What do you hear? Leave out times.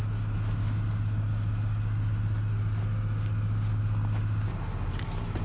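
Ship's engine running steadily at the quay, a loud low drone.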